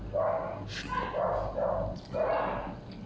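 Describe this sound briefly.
Dog barking repeatedly in short calls.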